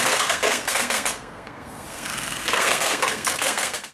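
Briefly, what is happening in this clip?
Hand-made pocket-sized rapid-fire blow gun shooting 0.28 g airsoft BBs fully automatically in three breath-driven volleys. Each volley is a rapid rattle of BB clicks over the rush of blown air.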